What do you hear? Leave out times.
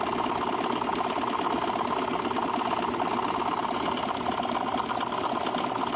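Freshly rebuilt electric piston water pump running steadily while it primes, not yet drawing water.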